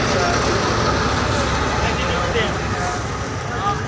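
Passenger train rolling slowly along a station platform, a steady rumble with indistinct voices mixed in.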